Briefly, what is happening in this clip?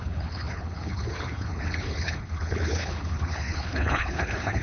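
Shallow water sloshing and splashing lightly as a large sturgeon shifts its body at the surface, over a steady low rumble.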